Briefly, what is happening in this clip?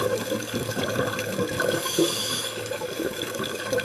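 Scuba diver's breathing heard underwater.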